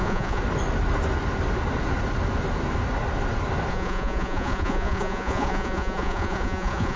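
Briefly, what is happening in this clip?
Running noise heard inside the front cab of a JR 415-series electric train at speed: a steady rumble of wheels on rail with a constant whine and occasional faint clicks.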